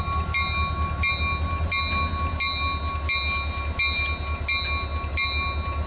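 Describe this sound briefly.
Grade-crossing warning bell ringing in a steady, regular rhythm over the low rumble of diesel switcher locomotives, an EMD SW1500 among them, crawling through the crossing.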